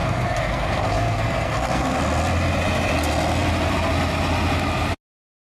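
A Farmall tractor's engine running steadily with a low drone. The sound cuts off abruptly about four and a half seconds in.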